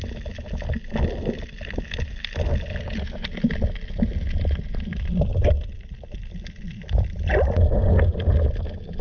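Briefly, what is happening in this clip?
Muffled water sloshing and gurgling around a camera held underwater, with an unsteady rumble and a few short clicks.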